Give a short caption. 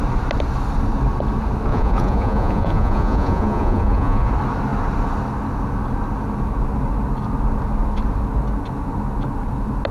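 Car cabin noise while driving on a wet road: a steady low rumble of engine and tyres.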